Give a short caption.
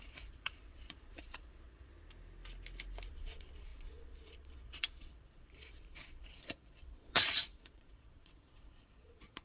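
Plastic back cover of a Samsung Galaxy A20 being pried and worked loose from the phone's frame by hand: scattered small clicks, scrapes and handling noise.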